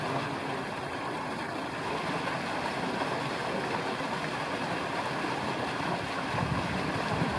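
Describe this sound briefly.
Steady rushing background noise.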